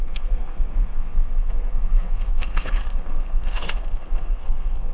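Crisp lettuce wrap being bitten and chewed: a few sharp crunches, the strongest between about two and four seconds in. A steady low rumble runs underneath.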